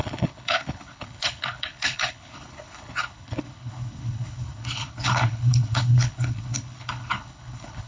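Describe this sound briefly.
Small plastic dollhouse furniture pieces clicking and tapping against the plastic toy house as they are handled and set in place: a dozen or so light, separate clicks.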